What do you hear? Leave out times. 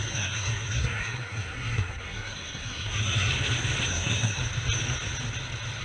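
Road and wind noise from a moving vehicle, heard through a camera mounted on it: a steady rushing with deep wind rumble on the microphone.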